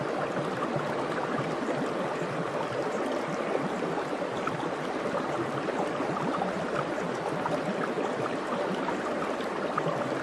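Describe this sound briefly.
Steady sound of running water, like a babbling stream, with small crackles throughout.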